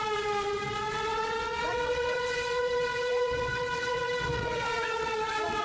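Civil defence warning siren sounding a steady wail that sags slightly in pitch and recovers twice, over a low rumble.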